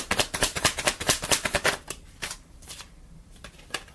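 A deck of tarot cards being shuffled by hand: a fast run of card clicks that stops about halfway through, then a few single taps.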